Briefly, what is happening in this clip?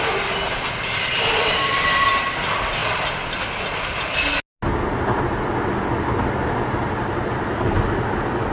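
Freight train cars, log-loaded bulkhead flatcars and covered hoppers, rolling past with wheels clattering on the rails and a few brief squealing tones.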